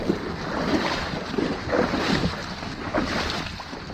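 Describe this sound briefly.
Someone wading through shallow water, with irregular splashing steps and water sloshing around a loaded gear sled being dragged along.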